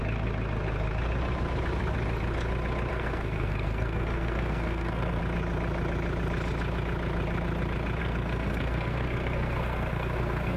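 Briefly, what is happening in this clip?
Kioti compact tractor's diesel engine running steadily at low revs.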